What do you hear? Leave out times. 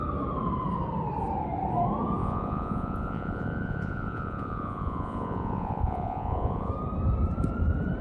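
An emergency vehicle siren in a slow wail.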